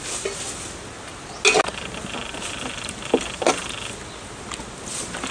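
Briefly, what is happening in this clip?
Metal kitchen tongs clicking and knocking against a metal cooking pot and a wooden tray as pieces of cooked pork intestine are lifted out; about ten sharp, separate knocks at irregular intervals.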